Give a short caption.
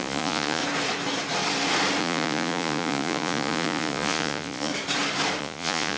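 Chevrolet ZZ502 big-block V8, built to 11.2:1 compression, running loud on its first start-up, its sound swelling and falling again and again over a steady running note.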